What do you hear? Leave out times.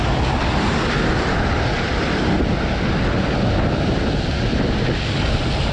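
Steady wind buffeting the microphone of a camera on a moving bicycle, with the hiss of rain and bicycle tyres on a wet, flooded road during a typhoon.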